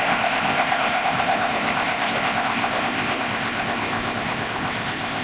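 Model trains running on the layout's track: a steady whirring and rumbling of small electric motors and wheels on rail.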